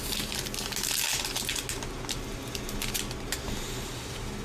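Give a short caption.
Foil trading-card pack wrappers being torn open and crinkled by hand, with cards being handled. The sharp crinkles come in irregular clusters over a low, steady hum.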